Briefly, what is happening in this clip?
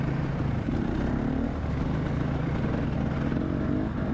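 Off-road vehicle engine running under way, its pitch rising and falling with the throttle, over rumble and wind on the microphone.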